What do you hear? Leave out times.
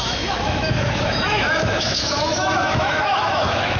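Basketball game in an echoing gym: the ball bouncing on the court under the chatter and shouts of players and spectators.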